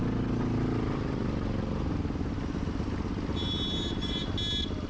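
Motorcycle engine running while riding through traffic, its pitch falling a little over the first two seconds as the bike slows. Near the end, three short high-pitched beeps sound in quick succession.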